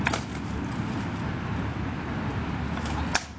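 Two sharp clacks of sparring weapons striking, one just after the start and a louder one near the end, over a steady low background rumble.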